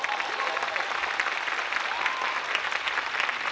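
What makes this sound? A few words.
audience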